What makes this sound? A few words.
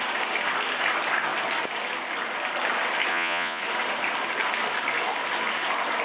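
running water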